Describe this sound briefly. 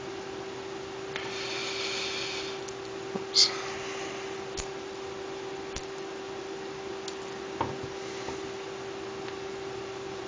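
Small neodymium ball magnets clicking and snapping against each other as bridges of magnets are pulled off a large ball-magnet structure.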